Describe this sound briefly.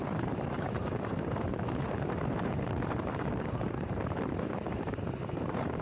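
Steady rush of wind on the microphone mixed with small motorbike engines running at road speed.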